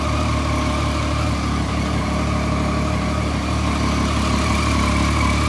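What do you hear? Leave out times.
Triumph Street Triple 675R's 675 cc three-cylinder engine idling steadily.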